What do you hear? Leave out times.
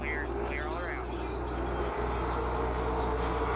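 Outlaw Late Model race cars running laps on a paved short-track oval. Their engines make a continuous loud drone that rises and falls in pitch as the pack circles past.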